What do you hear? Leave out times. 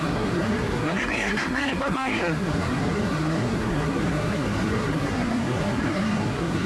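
Single-cylinder 373 cc sport motorcycle engine held flat out near top speed, about 160 km/h, under a heavy rush of wind over the camera.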